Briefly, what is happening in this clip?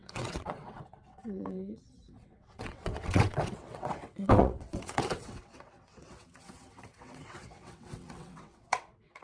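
Cardboard box and packaging being opened and handled: flaps pulled open, packing tape tearing, crinkling wrappers, and repeated sharp knocks and clicks of cardboard.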